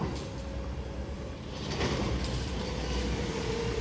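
Steady low rumble of engines from the demolition machinery and passing road traffic, growing louder about halfway through.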